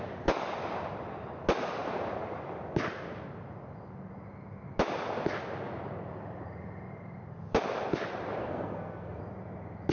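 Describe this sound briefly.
Boomer 'After Burner' consumer firework cake firing its shots.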